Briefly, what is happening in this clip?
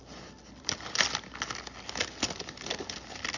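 Plastic pens clicking and rattling against one another as a hand rummages through a fabric zip pencil case, with rustling of the cloth.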